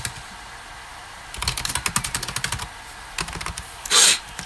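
Typing on a computer keyboard: a few key clicks, then a quick run of keystrokes, then a couple more. About three and a half seconds in there is one short, louder burst of hissing noise.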